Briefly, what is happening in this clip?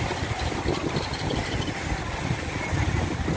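Gusting wind buffeting the microphone, over the wash of a choppy sea on the shore.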